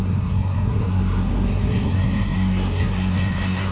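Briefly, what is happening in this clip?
Cat 305E2 mini excavator's diesel engine running steadily as the boom and arm are worked on the hydraulics.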